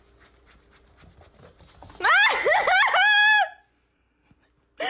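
Soft steps on a floor, then about two seconds in a loud run of high-pitched squeals, short rising cries ending in one held note: a person shrieking with laughter as a kitten clings to their jeans leg.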